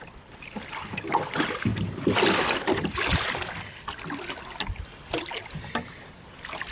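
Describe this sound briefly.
Canoe paddling: a wooden paddle dipping and pulling through calm water, with irregular splashes and drips and a few sharp knocks.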